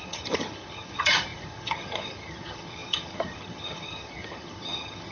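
Eating sounds of a person sipping soup from a spoon and picking at food: a few scattered short clicks and knocks, the loudest about a second in. Faint short high chirps repeat in the background from about two seconds in.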